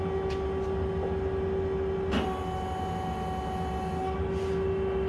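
Steady hum of running machine-shop machinery with a constant tone, joined by a second, higher tone for about two seconds midway. Over it come a few light metal clicks as a steel bar is worked into the centre of a lathe's three-jaw chuck.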